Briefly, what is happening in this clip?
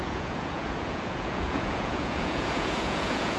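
Ocean surf washing into a rocky cove, a steady rush of breaking waves, with some wind on the microphone.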